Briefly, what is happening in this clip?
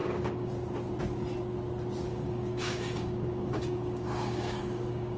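Steady low electrical hum, a mains-type buzz with a few fixed pitches.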